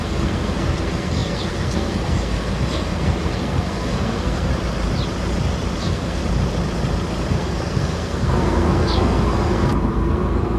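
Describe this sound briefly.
Low, steady vehicle rumble of engine and road noise.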